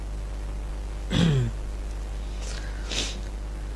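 A pause in a man's talk: one brief vocal sound with falling pitch about one and a half seconds in, then two short breathy hisses. A steady low electrical hum runs underneath.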